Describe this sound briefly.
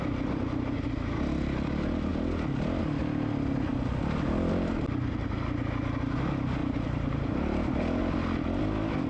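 Honda CRF450RL dual-sport bike's single-cylinder four-stroke engine running under way on a dirt trail, its pitch rising and falling with the throttle.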